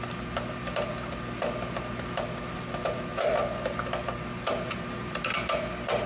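Screwdriver working a cable-clamp screw inside a steel electrical box: irregular metallic clicks and taps, one or two a second, some ringing briefly in the box. A steady low hum runs underneath.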